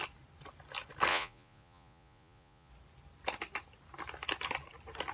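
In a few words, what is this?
wipes packet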